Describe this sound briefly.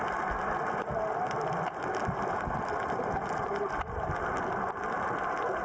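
Steady underwater hum and hiss picked up by a submerged camera. A few short, muffled vocal squeals from a snorkeler through the snorkel break in.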